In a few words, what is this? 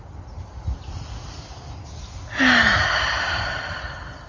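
sigh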